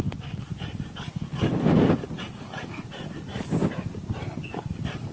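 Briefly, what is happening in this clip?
Bulldogs panting and snuffling as they play, with many small clicks and taps from paws and claws on wooden decking.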